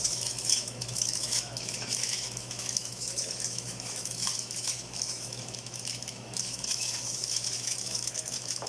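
Aluminium foil being peeled back and crumpled off a baking tray, in irregular crinkling rustles, over a steady low hum.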